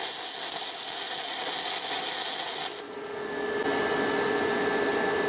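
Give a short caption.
Electric arc welding of a steel foot plate onto a side stand: two runs of steady crackling hiss.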